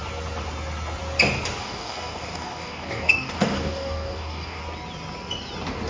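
Sectional garage door rising on its electric opener: a steady motor hum with a few sharp metallic clanks from the panels and rollers in the track, the loudest about one and a half seconds in and again around three and a half seconds in.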